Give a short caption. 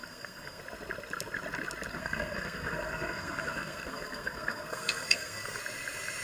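Scuba diver breathing through a regulator underwater.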